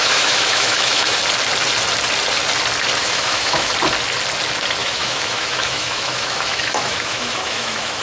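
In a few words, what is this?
frying pan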